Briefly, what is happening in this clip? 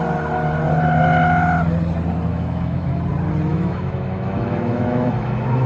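Several drift cars' engines revving hard, their pitch swinging up and down as the cars slide, with tyres squealing.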